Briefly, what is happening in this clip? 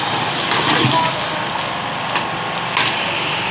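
Long metal ladle knocking and scraping against a large aluminium cooking pot as meat is stirred, a handful of sharp clanks over a steady background hiss.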